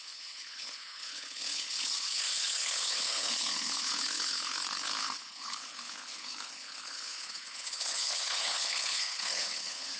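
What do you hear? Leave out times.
Off-road dirt bike engines revving up and down as several bikes ride past one after another. Each pass swells and fades.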